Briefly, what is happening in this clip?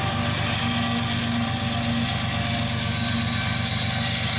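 Diesel locomotive of a Union Pacific freight train running, a steady low engine hum with the rumble of the passing train.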